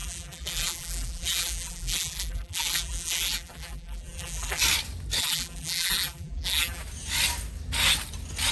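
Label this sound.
rake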